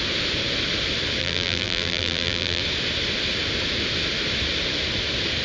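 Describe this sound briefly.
Small waterfalls and a fast stream pouring over rock: a steady rush of falling water.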